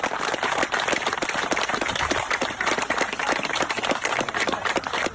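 Guests applauding, many hands clapping in a dense, steady patter.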